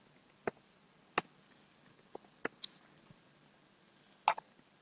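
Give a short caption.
About a dozen faint, irregularly spaced clicks from a computer keyboard and mouse, over near silence.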